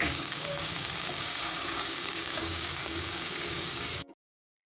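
Chopped onion and whole spices sizzling in hot oil in a non-stick pan while a wooden spatula stirs and scrapes through them, with a single light tap of the spatula near the start. The sizzle stops abruptly a little after four seconds in.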